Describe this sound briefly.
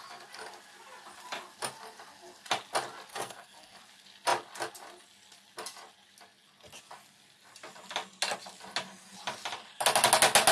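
Stainless steel bowl and utensils clinking and clattering.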